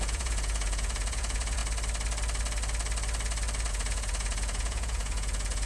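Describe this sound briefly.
David Brown 780 tractor's three-cylinder diesel engine starting from cold.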